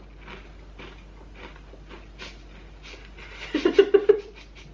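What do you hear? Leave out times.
A man and a woman laughing in giggling bursts.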